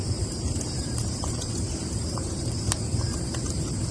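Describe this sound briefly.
Steady, high-pitched chorus of insects with scattered sharp clicks and taps.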